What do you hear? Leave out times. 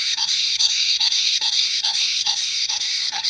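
White-bellied caique chicks begging.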